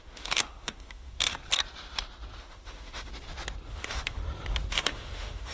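Scoped bolt-action hunting rifle being handled: a string of sharp metallic clicks and clacks with a short rattle about half a second in, and more clicks near the end.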